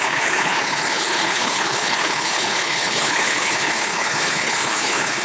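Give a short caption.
Fire truck diesel engines running steadily at the scene, a constant unbroken engine noise.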